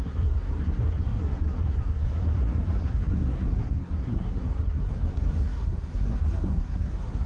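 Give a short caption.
Wind buffeting the microphone of a bike-mounted action camera on a road bike at about 40 km/h, a steady low rumble with no let-up.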